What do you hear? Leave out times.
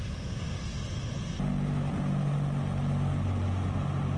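Tu-142 anti-submarine aircraft's turboprop engines and contra-rotating propellers, a steady loud drone with a constant low hum, heard from inside an aircraft in flight.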